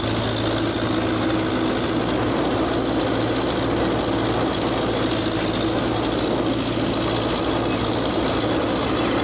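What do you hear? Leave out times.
Diesel engine of a Jonyang wheeled excavator running steadily while it digs and loads garbage.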